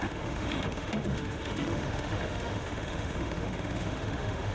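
Massey Ferguson 65 tractor engine idling steadily close by, with a few light metal clinks about a second in as the implement's linkage pin is worked into place.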